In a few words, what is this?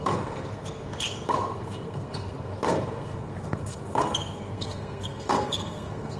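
tennis rally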